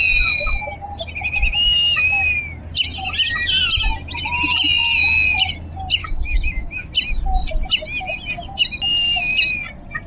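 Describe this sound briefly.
A flock of lesser whistling ducks calling.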